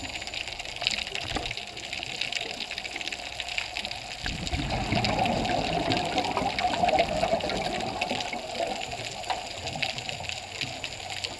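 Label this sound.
scuba bubbles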